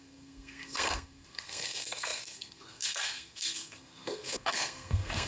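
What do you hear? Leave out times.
Split kindling clattering and knocking as it is laid into a wood stove's firebox.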